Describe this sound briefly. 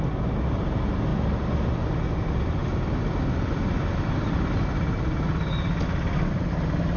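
Vehicle engine running steadily, heard from on board while riding, with constant road and wind noise and no breaks.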